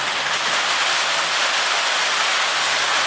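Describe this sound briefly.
Heavy storm rain in high winds: a loud, steady hiss that goes on without a break.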